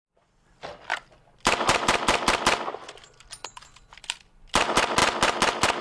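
Double-action revolver fired rapidly, a string of about six shots in about a second, then the clicks and clatter of a fast reload with a full moon clip, then a second string of about six fast shots.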